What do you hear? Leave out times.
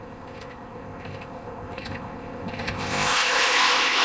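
A train approaching with a swelling rumble.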